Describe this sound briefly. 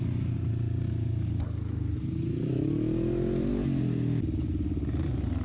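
Sport quad (ATV) engine running continuously through the whole stretch.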